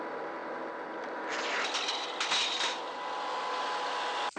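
Upright vacuum cleaner running on a rug with a steady whine, louder and rattling for a stretch in the middle, then cutting off suddenly near the end.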